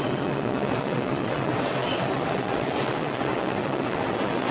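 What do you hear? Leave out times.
New York City subway train, an R62, pulling out of the station.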